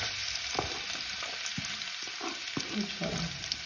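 Chopped onion sizzling as it goes into hot cooking oil in a metal pot, a steady frying hiss. Light clicks and scrapes of a wooden spoon against the pot come through it now and then.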